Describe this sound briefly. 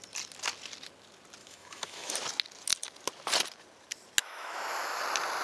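Rustling and crunching of leaves and twigs underfoot and in the hand.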